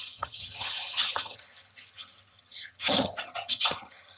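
Hands kneading sticky marshmallow slime on parchment paper: irregular rustling and crinkling of the paper with soft slaps, loudest about three seconds in.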